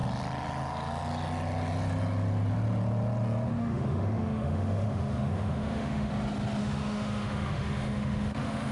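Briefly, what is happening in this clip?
Lifted mud trucks' engines revving hard as they drive through a mud pit, the pitch falling and climbing again with the throttle.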